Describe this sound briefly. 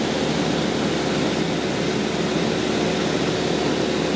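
Cessna 172's piston engine and propeller running steadily in cruise flight, heard inside the cockpit, with a steady even drone and wind rush.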